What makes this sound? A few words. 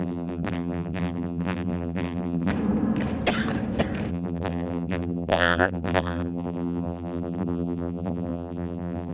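marching footsteps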